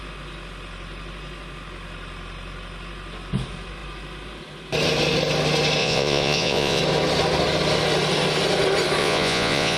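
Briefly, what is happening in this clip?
Heavy diesel construction machinery idling steadily, with two brief knocks.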